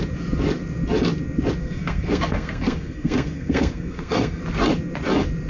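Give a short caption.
Two-handled fleshing knife scraping fat and membrane off a beaver hide stretched over a fleshing beam.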